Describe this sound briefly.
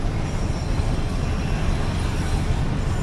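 Pakistan Railways passenger coaches rolling past at close range: a steady heavy rumble of wheels on rail.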